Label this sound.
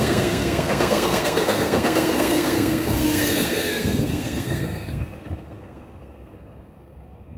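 passenger train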